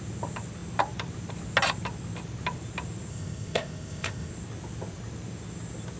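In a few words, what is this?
spoon in cup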